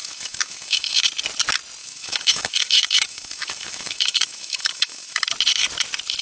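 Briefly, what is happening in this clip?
Paper rustling and crinkling as printed paper templates are handled, laid onto MDF and smoothed down by hand, with many scattered light clicks and taps.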